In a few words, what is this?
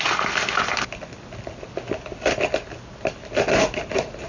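packaging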